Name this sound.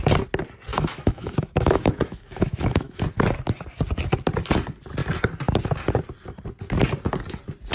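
phone handling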